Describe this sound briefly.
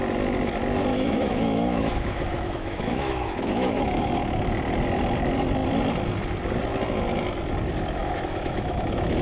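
Kawasaki KX250 dirt bike's single-cylinder engine under way, its pitch rising and falling with the throttle.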